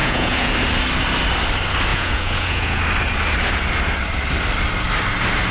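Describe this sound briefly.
Triumph Tiger 900 inline-three engine running on the move.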